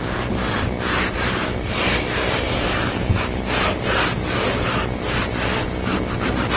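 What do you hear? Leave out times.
Hands rubbing and pressing jute carpet padding down onto a car floor.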